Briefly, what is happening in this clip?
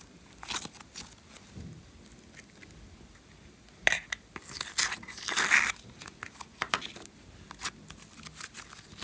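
Glossy slime being stretched and folded by hand, giving irregular sticky crackles and small pops.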